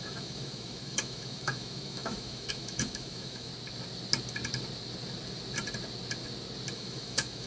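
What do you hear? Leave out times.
Steel lock pick working the serrated pins of a Mul-T-Lock Interactive cylinder under tension, giving a scatter of small, irregular metallic clicks.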